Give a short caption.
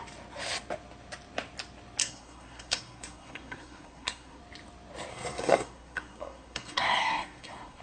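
Eating at close range: a wooden spoon clicking and scraping against a ceramic bowl, chewing, and a few slurps of chicken broth from the spoon.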